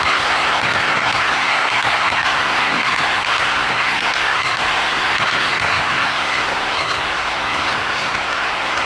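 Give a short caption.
Model railway freight train of JNR Chiki 7000 flat wagons rolling past on track: a steady hiss of small metal wheels on the rails, peppered with tiny rapid clicks.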